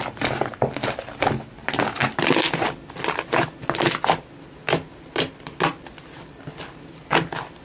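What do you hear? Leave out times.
Hands kneading and squeezing a soft, foamy slime, making a dense run of small wet pops and clicks. Later.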